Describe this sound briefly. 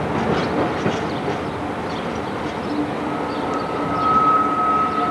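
A British Rail Class 47 diesel locomotive, Sulzer V12 engine, running light away over pointwork, its engine and wheel noise fading as it recedes.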